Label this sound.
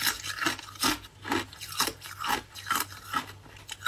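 ice chewing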